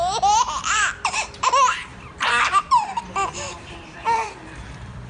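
Baby laughing in a run of short, high-pitched bursts that stop a little after four seconds in.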